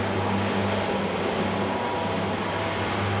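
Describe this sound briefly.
Rotary floor scrubber running steadily over a wet, soapy rug: an even motor hum with the brush scrubbing through the shampoo foam.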